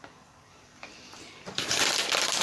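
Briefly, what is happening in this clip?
Plastic cheese packet crinkling as it is handled, in two spells.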